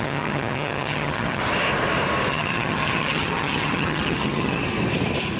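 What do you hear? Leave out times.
ATR 72-600 twin-turboprop airliner on final approach, its two Pratt & Whitney PW127M engines and propellers running steadily as it flies low past.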